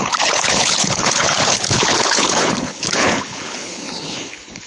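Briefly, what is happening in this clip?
A fishing net full of crucian carp being hauled into a boat: water sloshing and splashing, with rustling and small knocks from the handling.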